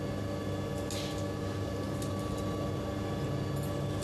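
Steady electrical hum, with a few faint, short clicks from a knife cutting green chillies into a steel wok: one about a second in, one around two seconds in, and one near the end.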